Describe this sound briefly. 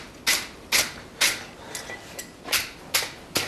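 Hand wire brush scrubbed in quick strokes over a forged steel keychain held in tongs on the anvil.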